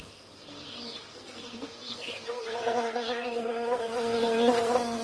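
A flying insect buzzing close to the microphone: a steady, slightly wavering drone that sets in about half a second in and grows louder.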